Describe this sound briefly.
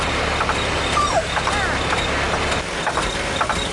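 Bus engine running with a steady low rumble.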